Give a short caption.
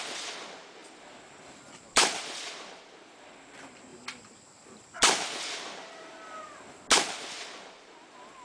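AR-15-type rifle fired in slow, deliberate single shots.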